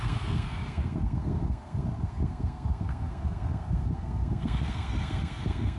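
A person sniffing hard close to the microphone: one long inhale through the nose at the start and another near the end, over a low, uneven rumble of handling noise.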